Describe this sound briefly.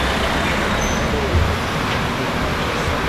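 A motor vehicle passing.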